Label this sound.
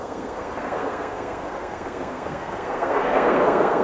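ocean waves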